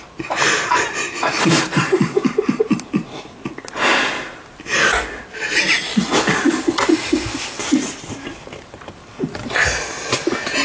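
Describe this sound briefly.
A sleeping man snoring with his nostrils pinched shut, so he has to breathe through his mouth. The snores come in rattling runs with quiet gaps between them, and a few sharp snorting breaths.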